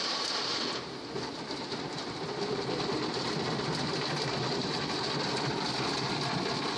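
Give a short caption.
Ryko Softgloss Maxx soft-touch car wash heard from inside the car: water spray and spinning cloth brushes beating on the body and glass, a dense rain-like noise.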